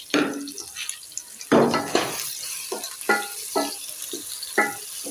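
Wooden spoon stirring and scraping round a metal pot in a series of irregular strokes, some with a brief metallic ring, while browned onions and garlic-ginger paste sizzle in hot ghee under a steady hiss.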